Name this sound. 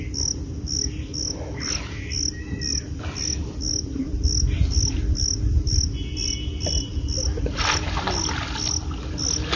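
insect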